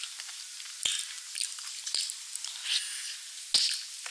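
Close-miked mouth sounds of eating soft chocolate ice cream from a spoon, with faint wet noises and three sharp clicks, the loudest near the end.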